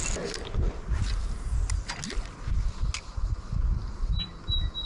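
Fishing rods and a spinning reel being handled, with several sharp clicks and knocks over a low, uneven rumble. A bird chirps faintly near the end.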